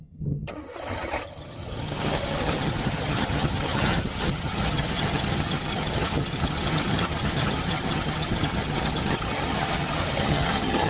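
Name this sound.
car engine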